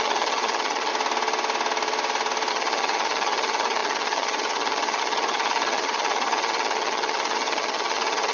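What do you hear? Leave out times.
8 mm home-movie film projector running, its mechanism making a rapid, even clatter with a steady whine underneath.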